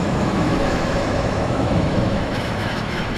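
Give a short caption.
Train moving on station tracks with a thin, high wheel squeal.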